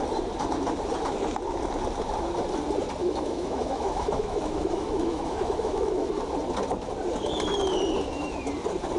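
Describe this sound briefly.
A large flock of white doves cooing continuously, many calls overlapping into a dense, wavering chorus.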